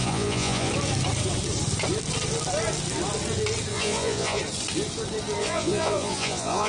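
Egg sizzling in hot oil in a black iron wok while a steel spatula stirs it, scraping and clicking against the pan many times.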